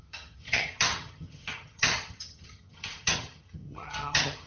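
A hand tool scraping at the cracked drywall seam of a ceiling, in repeated short strokes about two a second, as the cracked joint compound is worked loose.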